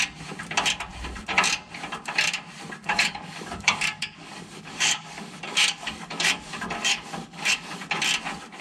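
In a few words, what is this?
ratchet wrench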